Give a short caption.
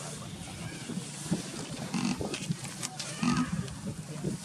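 Long-tailed macaques giving short grunts and squeaks off and on.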